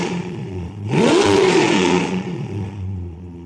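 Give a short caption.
2021 C8 Corvette's 6.2-litre LT2 V8, with headers, cat delete and a full stainless Alpha Speed exhaust, idling loud and being revved.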